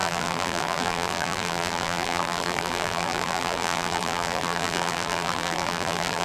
Leona Heights park creek, Oakland